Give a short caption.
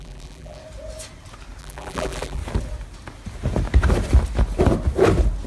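Rustling and scuffling as a Sphynx kitten and an American hairless terrier wrestle on a fabric couch, with some low thumps.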